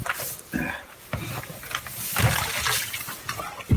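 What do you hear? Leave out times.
Rustling and swishing of tall meadow grass against a person pushing through it, with a few dull thumps from footsteps and handled gear.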